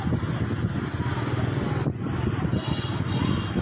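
Street traffic with motorbike engines running close by: a steady low rumble that does not let up.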